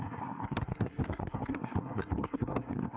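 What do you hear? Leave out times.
Wind buffeting an action camera's microphone on a bike ridden fast over a bumpy grass cyclocross course, with dense rattling and jolts from the bumps throughout.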